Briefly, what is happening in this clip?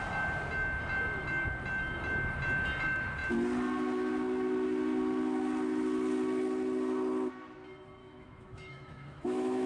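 Road traffic passing.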